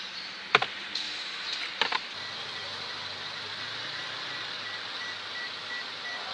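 Sharp clicks of hands handling parts at a bare steering-wheel hub, one about half a second in and a quick double about one and a half seconds in, then a steady low hum.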